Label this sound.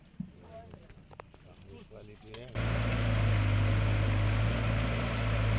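backhoe engine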